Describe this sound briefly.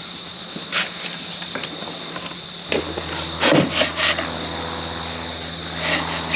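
Scattered knocks and taps of hands working motorhome window glass and its rubber weatherstrip into the frame.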